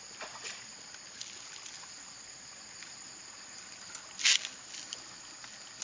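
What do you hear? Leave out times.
Stream water running, with a steady high drone of insects over it. Sudden sharp sounds break in now and then.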